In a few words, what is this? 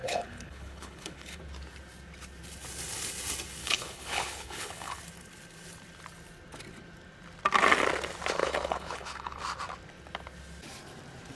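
kibble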